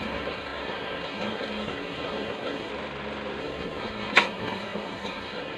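A small motor running steadily with a low hum, and one sharp click about four seconds in.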